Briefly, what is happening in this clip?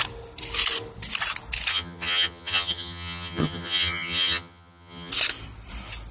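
A small metal digging tool scraping and picking through crumbly, gritty dirt around a milk glass jar: a rapid, uneven run of short scrapes and crunches.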